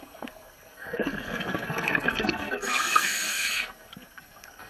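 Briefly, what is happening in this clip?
Scuba diver breathing through a regulator underwater.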